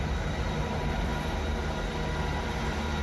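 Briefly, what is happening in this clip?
Northern class 158 diesel multiple unit departing, its diesel engines running with a steady low drone.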